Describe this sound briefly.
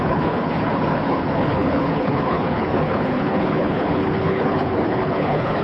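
Mobile harbour crane running loud and steady while it works, its machinery tones wavering slowly up and down in pitch.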